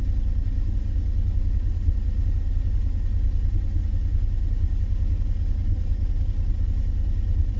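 Honda NC750X's 745 cc parallel-twin engine idling as a low, steady rumble.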